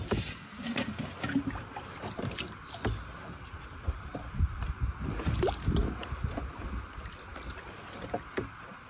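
Water sloshing against the hull of a small wooden boat under way, with scattered light clicks and knocks, the sharpest about half a second in and a few duller thumps around the middle.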